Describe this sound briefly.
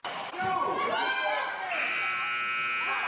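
Basketball game sound in a gym: voices and a bouncing ball.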